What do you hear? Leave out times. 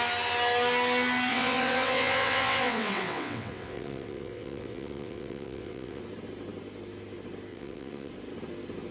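IAME X30 125cc two-stroke kart engine at high revs under the load of a water-brake dyno.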